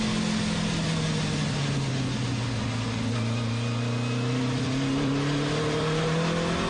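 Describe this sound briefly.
Renault 5 Turbo 2's turbocharged four-cylinder engine heard from inside the cockpit on a racing lap.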